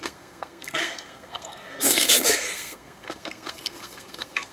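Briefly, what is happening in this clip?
Close-miked eating sounds: wet mouth clicks while scooping curry rice with a wooden spoon.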